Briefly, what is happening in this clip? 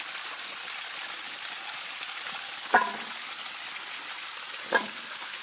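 Water gushing hard from an open PVC pipe outlet into a steel bowl.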